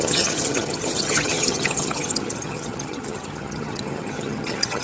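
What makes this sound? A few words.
pouring water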